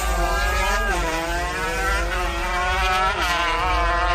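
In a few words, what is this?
motorcycle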